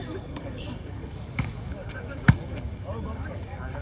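A volleyball being struck: a few sharp slaps of hand and forearm on the ball as a rally gets under way, the loudest about two and a half seconds in, over a crowd's steady chatter.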